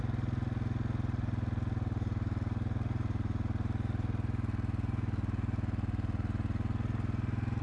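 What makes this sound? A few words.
engine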